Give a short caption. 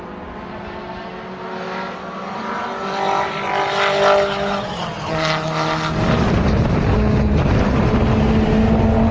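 Race car engine heard from inside the cockpit, running hard at high, fairly steady revs.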